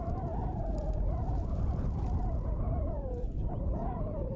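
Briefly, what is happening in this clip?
Wind buffeting an outdoor microphone, a heavy low rumble, with a steady tone that wavers slowly up and down in pitch throughout.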